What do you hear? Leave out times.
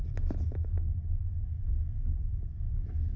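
Double-decker passenger train pulling out of a station, heard from inside the carriage: a steady low rumble of the running train.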